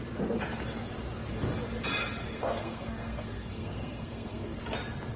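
Wire shopping cart rolling and rattling, with several short clanks, the loudest about two seconds in, over a steady background hum.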